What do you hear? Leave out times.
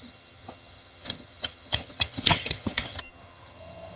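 Irregular knocks and thuds on wood and bamboo.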